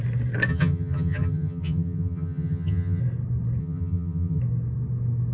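Fingers handling a stone against the phone: a loud rustle at the start, then a few light clicks and taps over the next two seconds. A steady low hum runs underneath.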